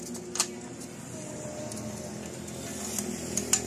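A few sharp metal clinks as a curved sheet-metal strip is handled against a round perforated steel plate, one about half a second in and the loudest near the end, over a continuous low drone.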